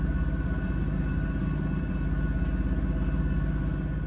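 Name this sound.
boat engine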